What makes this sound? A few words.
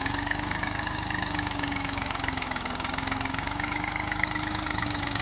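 tractor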